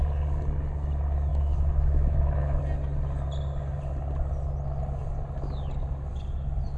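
Steady low rumble of nearby road traffic, with a few short, high, falling bird chirps.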